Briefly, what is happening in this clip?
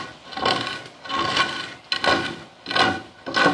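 A mason's straightedge scraped in repeated strokes over fresh cement render on a wall, cutting off the excess so the patch lies flush with the old plaster.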